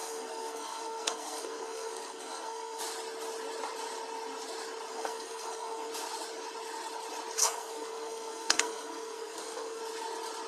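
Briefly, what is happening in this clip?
Round duct elbow making machine running with a steady motor hum while a sheet-metal duct ring is turned through its seaming rollers, the metal rubbing as it feeds. A few sharp metallic clicks stand out.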